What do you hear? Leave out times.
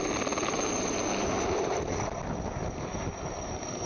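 Rescue helicopter running on the snow and lifting off, its turbine giving a high steady whine over a low hum.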